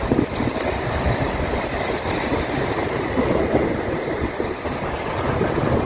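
Steady road and wind noise from a vehicle moving along a road, a rushing rumble with no distinct engine note.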